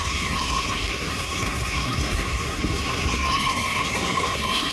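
Children's battery-powered ride-on toy car driving: its small electric motor gives a steady whine that wavers slightly, over a low rumble of hard plastic wheels rolling across paving stones.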